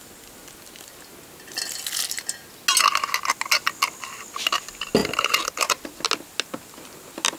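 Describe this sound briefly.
Metal twist-off lids being screwed onto glass jars of cucumbers.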